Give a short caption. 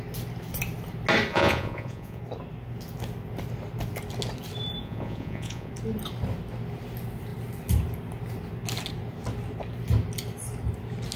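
Soft, wet chewing of a peeled rambutan, with small scattered mouth clicks over a faint steady hum.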